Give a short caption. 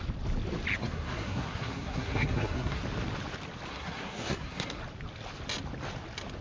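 Wind buffeting the microphone over water washing along the hull of an ILCA (Laser) sailing dinghy under sail, with scattered short knocks and splashes.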